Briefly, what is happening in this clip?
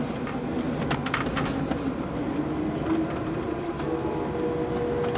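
Amtrak Coast Starlight passenger car running on the rails.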